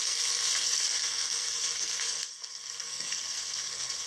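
Chopped onion dropped into smoking-hot oil in a steel pot, sizzling loudly. About halfway through there is a click and the sizzle drops sharply, then carries on quieter.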